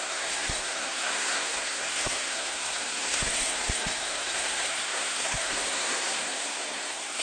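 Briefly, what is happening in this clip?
Shark vacuum running with its crevice tool, a steady loud suction hiss, with frequent sharp clicks and crackles as plastic beads and dry debris are sucked off the carpet and rattle up the hose.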